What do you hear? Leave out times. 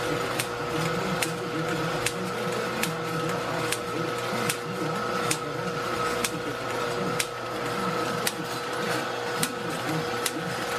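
Homemade envelope-gluing machine running: a steady motor whine with two held tones, and its mechanism clicking at an even rhythm.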